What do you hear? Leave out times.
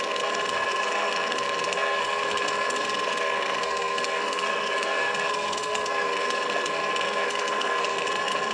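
Small two-stroke petrol engines of 1/5-scale RC off-road cars: one idling at a steady pitch.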